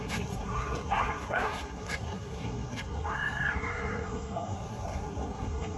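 A cat meowing: one long, drawn-out meow that rises and then falls about three and a half seconds in, with a few short high cries before it.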